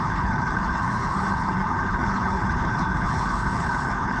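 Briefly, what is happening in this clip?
Steady mechanical drone heard underwater, continuous and unbroken, with a strong hum over a low rumble.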